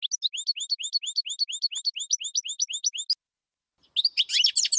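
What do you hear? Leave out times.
Major-race European goldfinch singing: phrases of rapid, evenly repeated sweeping notes alternate with denser, jumbled twittering.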